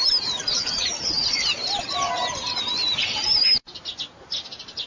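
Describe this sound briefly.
Birds calling, in three abrupt sections: first a loud, dense chorus of many small birds chirping.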